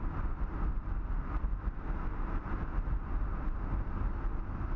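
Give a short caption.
Steady engine and tyre road noise inside the cabin of a car driving at highway speed.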